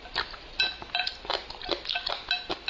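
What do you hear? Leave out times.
Porridge being slurped from a ceramic bowl held to the mouth. Wooden chopsticks scrape and click against the bowl rim many times, with chewing in between.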